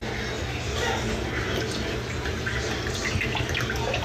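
Cooking oil being poured from a large plastic bottle into a metal pot, a steady liquid pour.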